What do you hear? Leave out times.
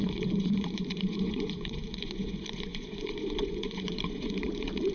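Muffled underwater water noise picked up by a camera held below the surface on a reef: a steady low rumble of moving water with scattered faint clicks.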